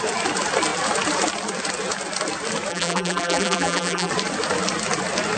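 Baseball crowd in a domed stadium: a steady din of voices and cheering, with many short sharp claps or clacks scattered through it.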